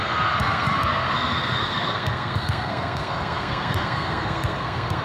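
Echoing ambience of a busy indoor volleyball tournament hall: a steady murmur of crowd chatter with scattered thuds and smacks of volleyballs from the surrounding courts.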